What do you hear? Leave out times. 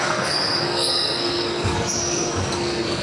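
Basketball game in a large sports hall: sneakers squeaking on the court floor and a basketball bouncing as it is dribbled, over steady hall noise.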